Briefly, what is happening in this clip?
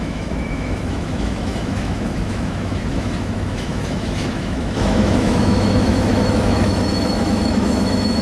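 A slow container freight train rolls past on a steep grade, its wheels and cars rumbling steadily, with two brief high wheel squeals.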